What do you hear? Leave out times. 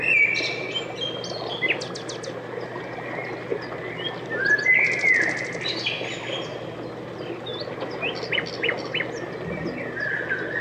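Small songbirds singing and chirping.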